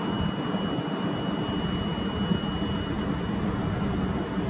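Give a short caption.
PKP EP07 electric locomotive approaching with a passenger train: a steady rail and running noise, with a few thin, high, steady whining tones over it.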